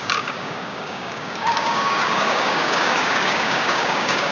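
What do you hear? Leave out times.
Arena crowd shouting and cheering.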